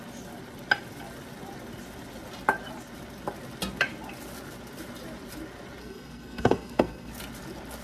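Stir-fry vegetables sizzling steadily in a stainless steel pan, with sharp clacks of a wooden spatula against the bowl and pan as shredded cabbage is scraped in and stirred. The loudest knocks come in a quick cluster about two-thirds of the way through.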